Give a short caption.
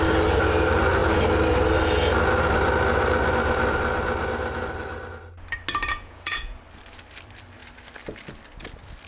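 Drill press running with a finishing wheel in its chuck while a forged steel keychain is held against the spinning wheel, a steady grinding and rubbing sound.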